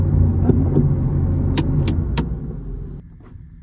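Car running with a low rumble that fades, with several sharp clicks around the middle; the sound drops away suddenly about three seconds in.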